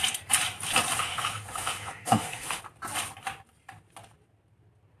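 Metal spoon stirring caramel-coated popcorn in a stainless steel bowl: irregular scraping and clinking against the bowl, stopping about three and a half seconds in.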